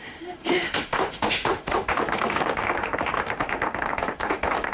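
Audience clapping, starting suddenly less than a second in after a short lull and going on steadily.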